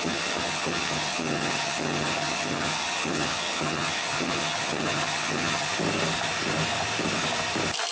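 Electric hand mixer running, its beaters whirring through egg whites and yolks in a stainless steel bowl while mixing sponge cake batter. A regular pulsing runs through it about twice a second, and the sound changes slightly near the end.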